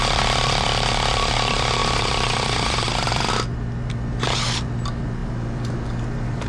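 Cordless impact driver hammering as it turns the forcing screw of a gear puller, pulling the pulley off a blower motor shaft. It runs for about three and a half seconds, stops, then gives one short burst about a second later.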